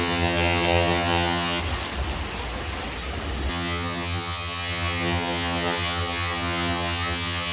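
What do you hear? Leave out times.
Small surf breaking and washing up over a sandy, pebbly shore, with wind rumbling on the microphone.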